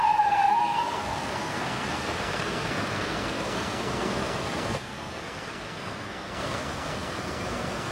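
An emergency-vehicle siren's falling wail cuts off about half a second in. After it comes a steady rushing splash of water as emergency 4x4s drive through flood water, briefly quieter a little past the middle.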